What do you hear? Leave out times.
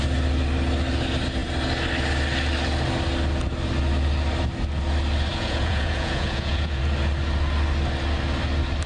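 LIRR EMD DE30AC diesel locomotive and its bilevel coaches passing. The diesel engine gives a steady low drone over the rumble of the cars on the rails.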